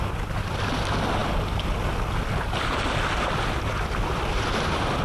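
Wind blowing across the microphone: a steady low rumble under an even hiss, with no bird calls.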